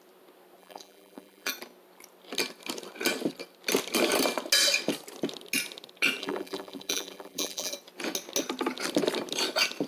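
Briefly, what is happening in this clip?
A metal fork clinking and scraping against a dish during eating.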